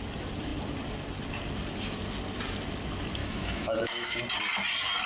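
Thick chicken karahi gravy cooking in a steel frying pan with a low steady sizzle. About four seconds in there is a clank, then a steel spoon stirring and scraping through the gravy as ginger-garlic paste is worked in.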